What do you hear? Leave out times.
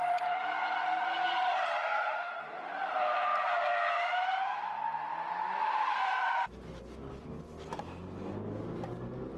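Toyota GR86's tyres squealing in a long, wavering screech as the rear slides around slalom cones, with its 2.4-litre flat-four engine revving underneath.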